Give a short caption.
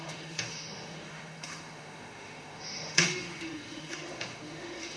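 Close-up hand-eating sounds: scattered small clicks and smacks as fingers gather rice and poppy-seed paste on a steel plate while she chews.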